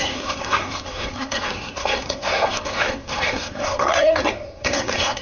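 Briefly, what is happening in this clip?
Steel slotted ladle stirring in an aluminium pot, scraping and clinking against the metal again and again.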